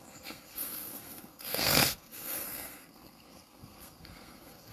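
Bicycle rolling over a wet, broken road surface: low tyre rumble and small rattles and clicks, with one loud rushing burst about one and a half seconds in.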